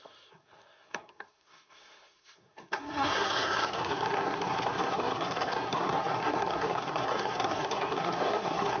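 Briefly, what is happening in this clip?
Metal lathe running, its carbide tool turning down a brass bar.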